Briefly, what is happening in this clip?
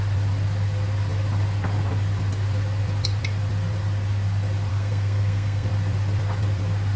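Steady low motor hum throughout.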